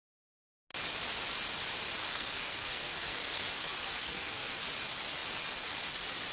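Loud static noise, a steady hiss strongest in the treble, that switches on abruptly about half a second in and cuts off sharply near the end.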